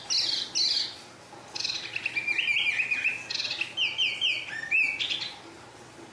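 Caged wambi songbird singing: a quick run of repeated high falling notes, then a more varied twittering phrase that stops about five seconds in.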